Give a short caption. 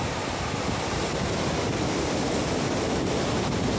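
Ocean surf breaking on the shore: a steady rushing wash that slowly swells and eases.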